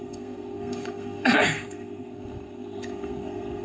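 A man coughs once, a short sharp burst about one and a half seconds in, over a steady low hum.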